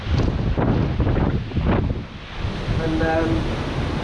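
Strong wind buffeting the microphone over a rough open sea, with the rush of waves and the ship's wake underneath. A short burst of voice comes in about three seconds in.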